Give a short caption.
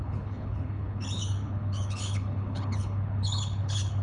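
Rainbow lorikeets screeching.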